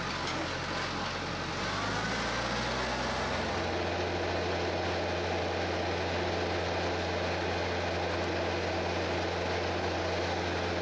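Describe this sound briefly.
Compact diesel tractor engine running steadily at high revs to drive a PTO wood chipper. Its tone shifts abruptly a few times.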